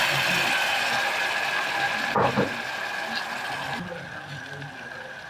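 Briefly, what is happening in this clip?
Water poured into a hot stainless steel pot of fried onions and tomato, hissing and sizzling loudly.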